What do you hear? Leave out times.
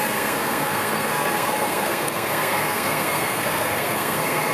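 A 2009 Massey Ferguson 6485 tractor's six-cylinder diesel engine idling steadily, with no revving.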